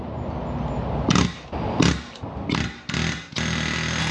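Pneumatic air hammer rattling against a wheel hub in a cast iron steering knuckle, driving at it to push the hub out of the wheel bearing. It runs in uneven bursts, then in one longer steady run near the end. The hub is stuck and not popping out.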